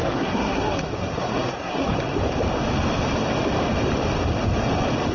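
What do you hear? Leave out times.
Steady rushing of river water and rapids around a paddled inflatable raft, with wind buffeting the microphone.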